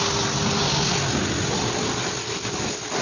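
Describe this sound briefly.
Pressure washer running steadily: a pump hum under the hiss of a high-pressure water jet spraying onto a motorcycle.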